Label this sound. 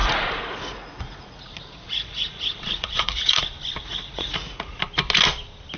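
rifle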